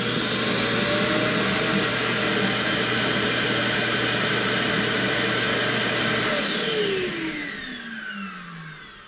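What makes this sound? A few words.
vacuum cleaner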